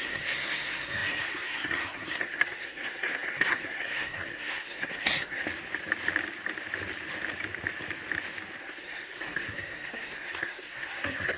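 Mountain bike rolling over a bumpy grass track: the tyres swish through the grass while the bike rattles with frequent small knocks, and there is a louder knock about five seconds in.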